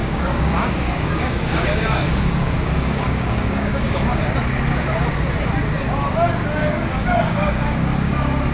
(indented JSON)
{
  "title": "Zhongzheng St., 羅東鎮仁和里 - traditional market",
  "date": "2014-07-27 10:33:00",
  "description": "Traffic Sound, walking in the traditional market\nSony PCM D50+ Soundman OKM II",
  "latitude": "24.67",
  "longitude": "121.77",
  "altitude": "14",
  "timezone": "Asia/Taipei"
}